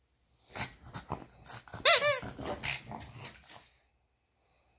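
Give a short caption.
Excited pug huffing and snorting in short noisy bursts.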